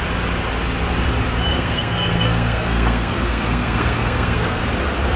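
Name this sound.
vehicle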